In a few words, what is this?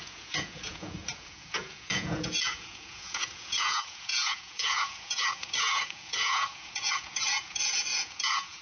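spatula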